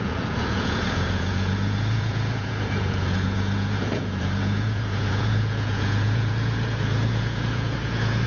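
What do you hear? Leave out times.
Diesel engine of a tracked armoured vehicle-launched bridge, running steadily at a constant speed.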